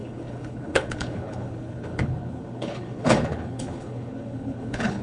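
A metal baking tray clicking and clanking as it goes onto the rack of a countertop electric oven, and the oven's glass door being pushed shut, with a single louder knock a little past halfway. A faint steady low hum runs underneath.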